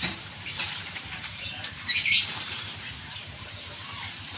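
Birds chirping in the background: scattered short high-pitched chirps, with a brief louder high-pitched burst a little after two seconds in.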